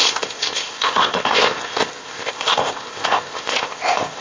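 Hobby knife slicing through foam board, a run of crisp, irregular crackles and snaps as the blade trims a 45-degree bevel off the edge.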